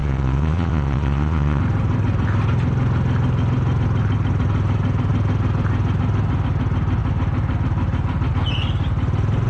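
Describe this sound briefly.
Single-cylinder diesel engine of a Kubota RT-120 Plus two-wheel tractor running steadily at a constant pace while it pulls a loaded trailer.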